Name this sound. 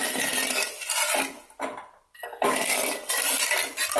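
spatula in pan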